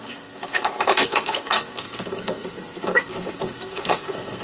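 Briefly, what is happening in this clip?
Scattered metal clinks and knocks as a brake caliper is handled and fitted back over the rotor on a front wheel hub.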